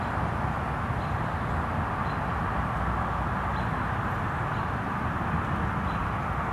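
Steady outdoor background noise: a low rumble under an even hiss, with faint short high ticks about once a second.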